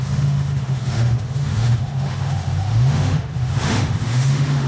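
Monster truck engine revving hard, a loud low drone that climbs and drops in pitch as the truck is driven.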